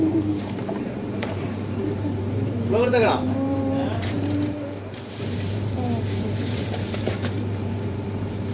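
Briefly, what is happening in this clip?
Supermarket background: indistinct voices of other people, a few light clicks and knocks, over a steady low hum.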